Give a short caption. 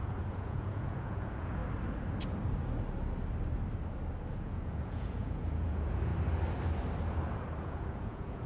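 Outdoor city ambience at night.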